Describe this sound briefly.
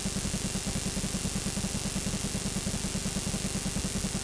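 Steady low electrical buzz with a hiss over it from a blank, unrecorded stretch of videotape, with no program sound.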